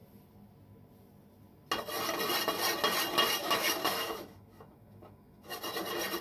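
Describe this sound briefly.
Frying pan shaken back and forth on a gas stove's grate while dry-roasting a few chickweed leaves, giving a loud rasping scrape.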